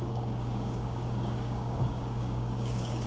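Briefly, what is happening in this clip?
Water poured from a plastic coffee container over a wet dog standing in a utility sink, trickling and splashing into the tub, under a steady low machine hum.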